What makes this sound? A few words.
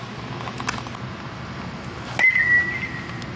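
baseball bat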